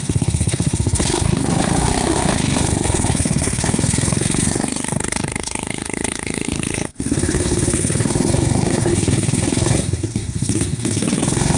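Small single-cylinder underbone motorcycle with a loud open (brong) exhaust, running and revving up and down as it is ridden. The engine cuts out briefly about halfway through, then runs again and dies away near the end.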